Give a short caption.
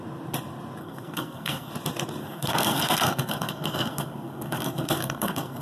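Clear plastic snack packaging crinkling and rustling in several irregular bursts as a wrapped pack of mochi is handled and opened.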